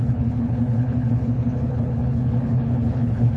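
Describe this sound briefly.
Steady low engine hum and cabin drone inside a city bus, heard from a passenger seat.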